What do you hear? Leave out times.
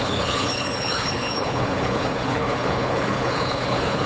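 Diesel construction machinery running steadily, with short high-pitched metallic squeals now and then.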